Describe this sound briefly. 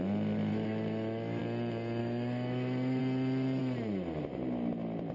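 Internal-combustion engine of a radio-control Ultimate biplane running at idle.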